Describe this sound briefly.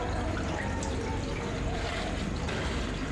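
Wet, soapy squelching and dripping as a leather shoe is scrubbed by hand with soapy water, with a few small ticks, over a steady low hum.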